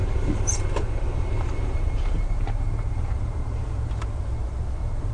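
Low, steady rumble of a Ford Fusion sedan's engine idling just after it pulls up, with a few light clicks as its driver's door is opened.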